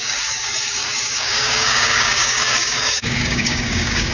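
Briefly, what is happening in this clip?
Electric angle grinder with an abrasive disc grinding down a green cedar branch: a steady high whine over loud grinding noise, the pitch wavering as the disc is pressed into the wood.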